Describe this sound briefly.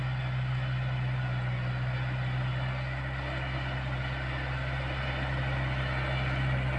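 Iseki NT548F tractor engine running steadily under load as the tractor drags a bed-forming plate through tilled soil, growing gradually louder as it approaches.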